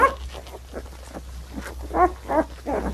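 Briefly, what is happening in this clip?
A litter of young puppies grunting and squeaking while nursing: many short calls in an irregular stream.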